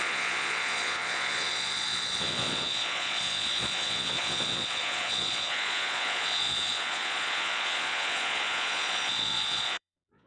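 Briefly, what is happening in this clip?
Handheld angle grinder with a cutting disc cutting through a granite strip, running at a steady, loud, high whine.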